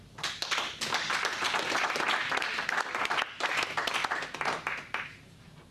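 Audience applauding at the end of a piece, starting about half a second in and dying away shortly before the end.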